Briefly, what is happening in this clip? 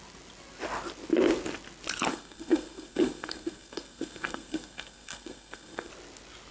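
Close-miked biting and chewing of a slab of Aktobe edible chalk coated in wet chalk paste: wet crunches.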